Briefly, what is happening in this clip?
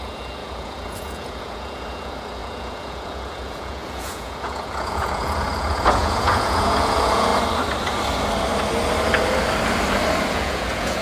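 Snowplow dump truck's diesel engine running.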